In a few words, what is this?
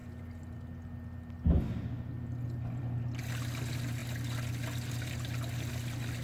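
drain pipe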